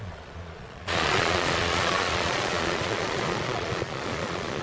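Ocean surf breaking on a sandy beach, a steady rush with wind on the microphone, starting abruptly about a second in after a low wind rumble.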